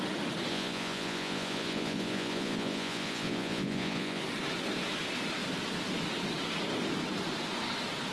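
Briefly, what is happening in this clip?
Heavy rain falling steadily.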